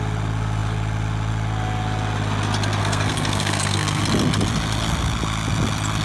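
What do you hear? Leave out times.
Terex ASV PT30 compact track loader's diesel engine running steadily while the machine drives over dirt.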